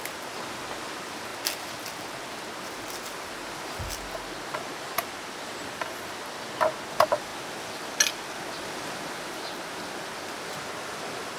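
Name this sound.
wood fire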